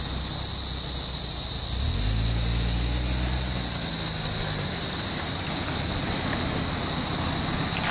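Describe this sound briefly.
Steady, high-pitched chorus of insects.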